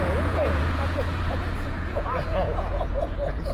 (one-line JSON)
{"title": "Zhishan Rd., Taimali Township - Night outside the store", "date": "2018-04-02 22:01:00", "description": "Night outside the store, Dog barking, traffic sound", "latitude": "22.61", "longitude": "121.01", "altitude": "15", "timezone": "Asia/Taipei"}